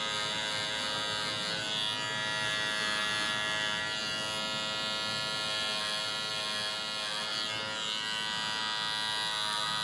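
Bevel cordless hair trimmer running with a steady electric buzz while held to the jawline and beard.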